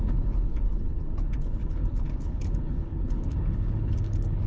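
Car engine and tyre noise heard from inside the cabin while driving, a steady low rumble that grows a little louder about three seconds in, with scattered light ticks throughout.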